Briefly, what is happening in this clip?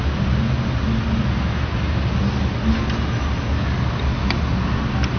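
A steady low hum in the background.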